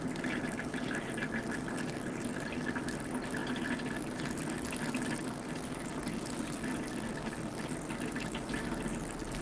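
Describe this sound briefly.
A thin stream of hot water poured steadily from a drip kettle onto coffee grounds in a paper filter cone, making an even, unbroken splashing: the extraction pour of a hand drip.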